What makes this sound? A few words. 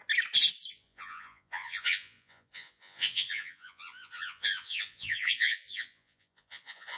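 budgerigar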